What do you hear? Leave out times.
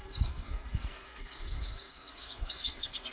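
Songbirds singing.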